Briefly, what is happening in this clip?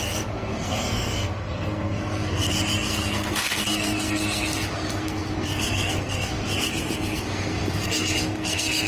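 Outdoor street ambience.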